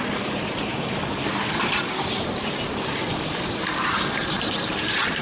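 Steady rushing noise of riding a bicycle along a pavement: wind and tyre noise, with a few light clicks about one and a half seconds in and again near the end.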